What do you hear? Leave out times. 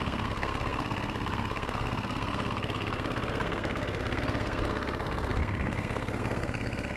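Engine of a wooden river boat running steadily while the boat is under way.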